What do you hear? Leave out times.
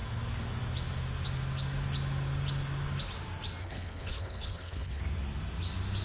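Outdoor swamp ambience.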